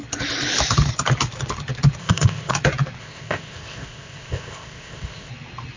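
Typing on a computer keyboard: quick runs of key clicks for about three seconds, then a few scattered clicks.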